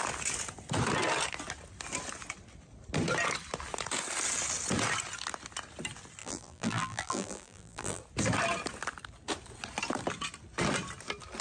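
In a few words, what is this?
ice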